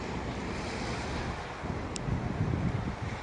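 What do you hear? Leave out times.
Outdoor traffic noise with wind on the microphone.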